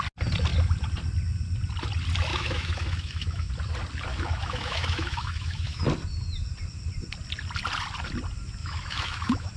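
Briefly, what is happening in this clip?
Water sloshing and splashing, with irregular knocks and handling sounds.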